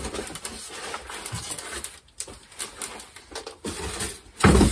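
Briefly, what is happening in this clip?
Cardboard boxes being handled on a wooden workbench.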